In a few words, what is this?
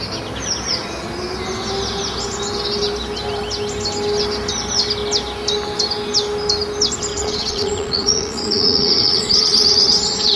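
bird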